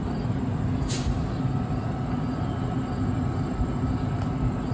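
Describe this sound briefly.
Train running with a steady low rumble and hum.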